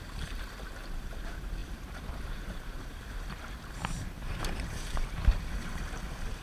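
Water swishing and lapping along the hull of a small aluminium boat moving slowly, with wind rumble on the microphone. A few light knocks come about three and a half to four and a half seconds in, then a louder low thump.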